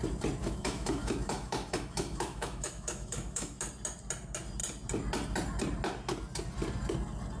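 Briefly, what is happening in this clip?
Hand whisk beating batter in a stainless steel bowl.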